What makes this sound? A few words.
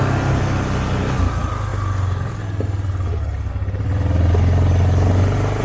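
quad bike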